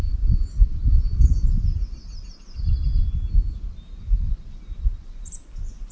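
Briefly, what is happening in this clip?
Woodland songbirds singing.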